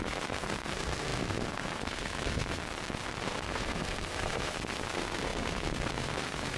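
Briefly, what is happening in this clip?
Radio static.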